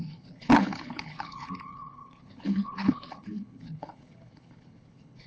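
A chunk of roasted dirt cracking and crumbling in the hands, with crumbs falling into a tub of water. There is a loud sharp crack about half a second in, smaller crackles after it, and another sharp crack near the end.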